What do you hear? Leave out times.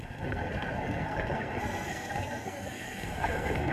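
Scuba regulator breathing heard underwater.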